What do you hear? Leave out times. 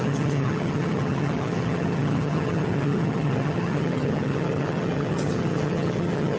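A military vehicle's engine running steadily.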